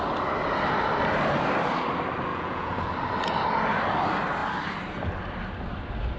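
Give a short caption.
Wind rumbling on the microphone of a moving bicycle.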